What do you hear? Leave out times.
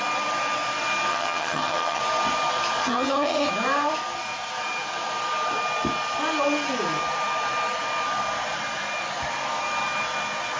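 Handheld hair dryer blowing steadily, with a high motor whine over the rush of air.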